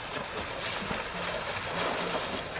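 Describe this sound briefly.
Pool water churning and splashing from a person's swimming strokes.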